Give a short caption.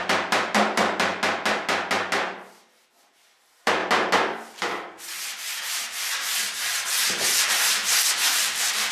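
A mallet tapping a dent out of a Citroen DS trunk lid in rapid, even strikes, with the panel ringing, broken by a short pause.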